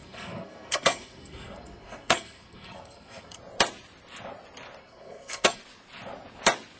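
Military-style rifle fired in single shots at an uneven pace: about seven sharp cracks over some seven seconds, two of them in quick succession about half a second in.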